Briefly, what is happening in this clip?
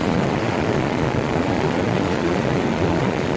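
Steady rushing of a river swollen with flood water: an even wash of water noise with no breaks.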